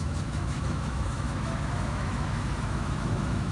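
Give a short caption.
A steady low rumble.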